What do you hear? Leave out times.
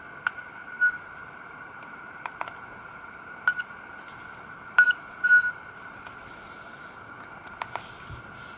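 Nokia 2300 mobile phone keypad being pressed: soft key clicks and several short key beeps while stepping through the menu.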